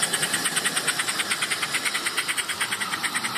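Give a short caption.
Garden-scale model of the Sand Hutton No.10 locomotive running, its Summerlands Chuffer sound unit giving a rapid, even chuffing beat.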